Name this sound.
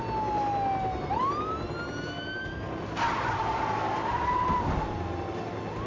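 police siren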